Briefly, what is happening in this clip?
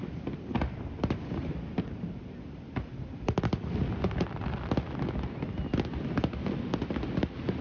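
Aerial fireworks going off in quick succession.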